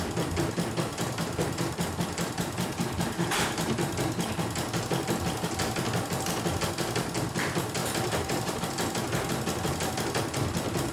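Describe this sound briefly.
CNY E900 computerised embroidery machine stitching out a design, its needle running in a fast, steady rhythm.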